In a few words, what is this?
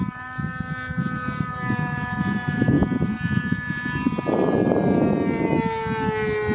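model airplane engine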